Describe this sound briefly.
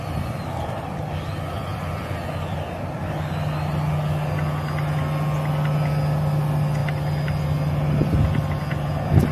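Electric motor of an RC model Coast Guard rescue boat, driving a low-pitch three-blade propeller, running steadily at speed out on the water with a low hum.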